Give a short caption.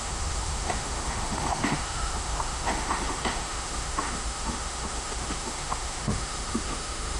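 Light, irregular crunching and clicking of footsteps on gravel.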